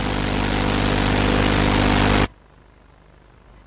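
A steady hiss with a low, even hum beneath it, growing gradually louder and then cutting off abruptly about two and a half seconds in, leaving only faint hiss.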